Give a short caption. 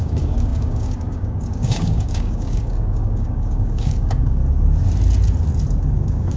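Low road and engine rumble of a moving car, heard from inside the cabin, with scattered light clicks and rattles at irregular moments.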